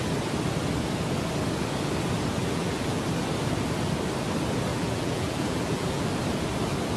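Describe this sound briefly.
Waterfall pouring heavily into a rocky plunge pool.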